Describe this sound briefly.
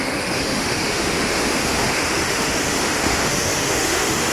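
Steady rush of wind over the onboard camera of a Multiplex Heron RC glider in flight, with a high whine that rises and falls in pitch several times.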